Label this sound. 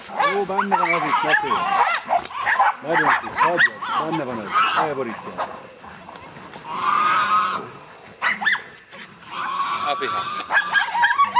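wild boar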